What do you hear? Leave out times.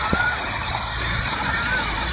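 Traxxas T-Maxx nitro radio-controlled monster truck's small engine buzzing at a distance.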